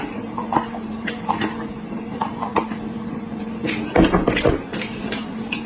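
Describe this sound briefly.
Hands tearing apart a cooked spiced sheep's head: wet crackles and small clicks as meat and cartilage pull away from the bone.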